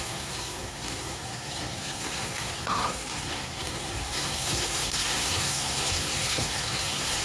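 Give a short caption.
Pork rib pieces sizzling in a frying pan in a little sauce and hot water.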